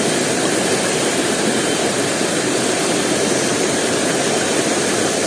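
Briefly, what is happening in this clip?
Steady rush of flowing stream water, an even noise that does not change.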